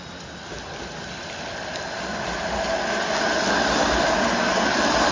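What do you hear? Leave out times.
Toronto TTC Flexity Outlook low-floor streetcar approaching and passing close: steady running noise from its wheels on the rails and its traction motors.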